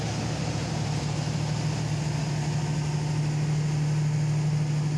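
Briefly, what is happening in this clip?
A diesel-hauled passenger train's coaches rolling slowly past, with the wheels rumbling on the rails over a steady, unchanging low drone of diesel engines.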